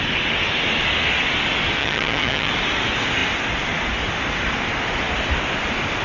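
A steady, even rushing hiss with no speech.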